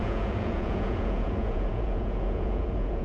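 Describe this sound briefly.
Fighter jet engine noise heard from inside the cockpit during the takeoff roll and climb-out. A steady rumble carries a whine that slowly falls in pitch.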